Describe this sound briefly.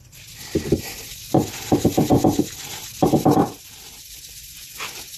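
A rag rubbing polish over a steel axe head in bursts of quick back-and-forth strokes. The head scrapes and knocks against the wooden workbench now and then.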